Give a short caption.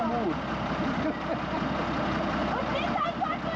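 A four-by-four engine idling steadily.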